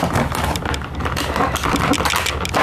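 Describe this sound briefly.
Funko Pop figure's packaging being handled: the box opened and the clear plastic bag around the vinyl figure crinkling and rustling as it is unwrapped. A dense run of crackles.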